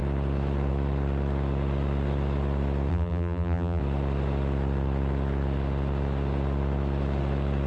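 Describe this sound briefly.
Powered paraglider (paramotor) engine and propeller running steadily in flight.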